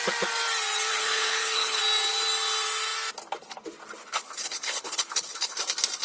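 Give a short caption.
Rough scraping and rasping of a tool cutting a groove into a plaster wall.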